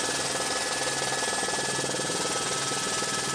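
Steady aircraft engine and rotor noise heard from inside the cabin through the intercom: a low hum with a fast, even pulsing and a faint high whine.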